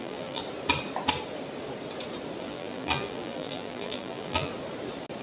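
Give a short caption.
Computer mouse clicking: about a dozen short, sharp clicks at uneven intervals, some in quick pairs, over a steady background hiss.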